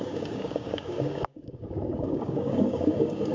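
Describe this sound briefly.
Underwater sound picked up by a camera in the sea: a steady bubbling, gurgling rush of water with scattered sharp clicks.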